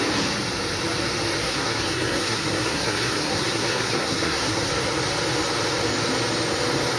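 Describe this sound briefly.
Howmet TX race car's Continental gas turbine engine idling: a continuous whine over a broad rush of exhaust noise.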